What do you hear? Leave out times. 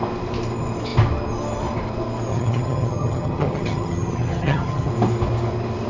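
Inside a Leitner 3S gondola cabin being carried slowly through the station: a steady low hum from the station machinery.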